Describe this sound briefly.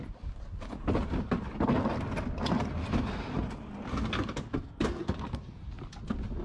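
Clicks, knocks and clatter of hard plastic and sheet metal as a discarded washing machine is handled.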